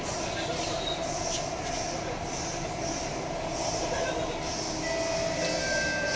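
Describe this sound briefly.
SMRT C151 metro train running, heard from inside the car.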